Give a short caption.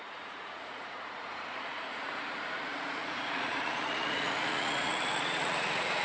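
Class 225 diesel-hydraulic locomotive running light, its MTU 12 V 956 TB 10 diesel engine working hard.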